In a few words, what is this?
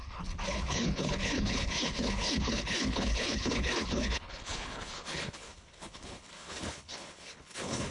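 hand saw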